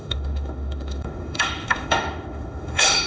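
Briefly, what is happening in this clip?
Small clicks and scrapes of a motorcycle disc brake pad being worked into its caliper by hand.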